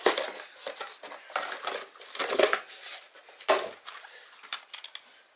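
Cardboard packaging and plastic wrap being handled: irregular rustling, scraping and crinkling, loudest a little after the start, near the middle and about three and a half seconds in.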